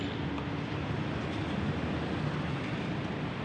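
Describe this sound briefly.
Steady rumble of road traffic passing close by, with a constant low hum and no single event standing out.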